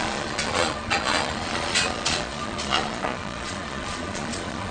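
Scattered knocks and clinks of kitchen utensils and dishes being handled, over a steady low hum.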